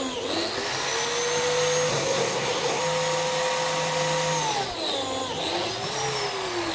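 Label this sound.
biscuit jointer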